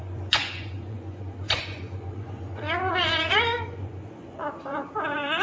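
Indian ringneck parakeet calling: two short sharp screeches in the first two seconds, then two longer warbling calls with wavering pitch around three and five seconds in.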